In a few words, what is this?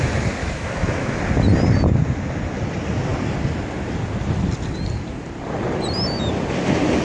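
surf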